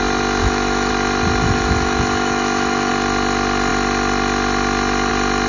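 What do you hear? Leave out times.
Freshly replaced compressor motor of an Arid Bilge dry-bilge system starting abruptly and running with a steady multi-tone hum.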